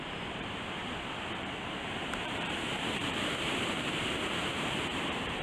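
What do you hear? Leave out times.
Floodwater after heavy rain rushing over a lake spillway and through rocky white-water rapids below, a steady, loud rush of water.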